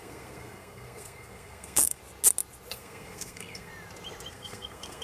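Steady outdoor background noise with faint, short, high insect chirps, broken by two short sharp clicks about one and a half seconds in.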